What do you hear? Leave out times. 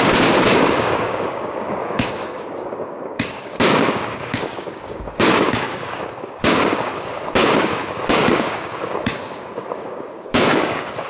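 Fireworks cake, a 250-shot fan battery of 1-inch to 1.25-inch shells, firing rapid volleys of shots with bursts overhead.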